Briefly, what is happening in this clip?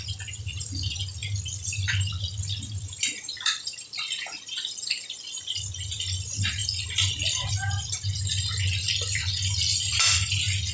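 Chicken pieces deep-frying in hot oil in a wide aluminium wok: a steady sizzle, with metal tongs clicking and scraping against the pan as the pieces are turned.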